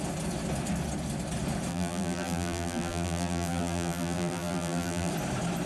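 Dump truck's diesel engine running steadily at low revs, with an even, unchanging rumble.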